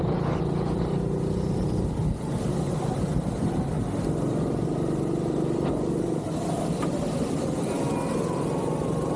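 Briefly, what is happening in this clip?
Go-kart engine running on a wet track, its pitch rising and falling as the throttle is opened and eased through the corners.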